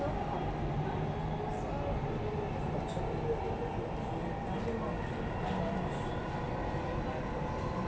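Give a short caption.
Dubai Metro train running at speed, heard from inside the carriage.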